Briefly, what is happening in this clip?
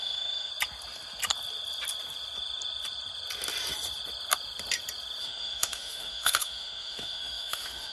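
Close-up eating sounds: smacking, wet clicks of chewing and the tearing of roasted rat meat pulled apart by hand, scattered irregularly. Under them a steady high-pitched insect chirring, like crickets, runs without a break.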